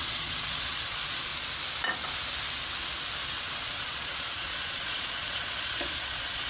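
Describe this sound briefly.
Chicken pieces and diced peppers sizzling steadily in a hot frying pan, with a few sharp clicks of metal tongs against the pan.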